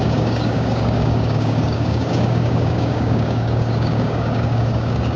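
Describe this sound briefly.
Soviet heavy armour (an ISU-152 self-propelled gun and an IS-3 heavy tank) running on V-2 V12 diesel engines. The noise is loud and steady.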